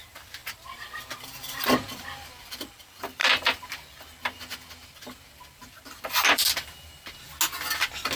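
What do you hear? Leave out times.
Electric drill driving screws through a board into pallet wood in a run of short bursts, about eight in all, after a few knocks of the wood being set in place.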